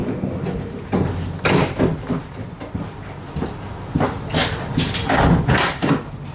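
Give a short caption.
Sharp door-like knocks and clatters in three clusters.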